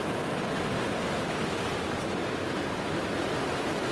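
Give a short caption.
Sea waves washing along the shore.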